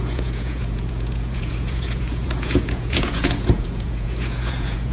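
Spyderco 6-inch plain-edge kitchen utility knife slicing through a hoagie roll: faint crackling of the crust being cut, with a few soft ticks a little past halfway.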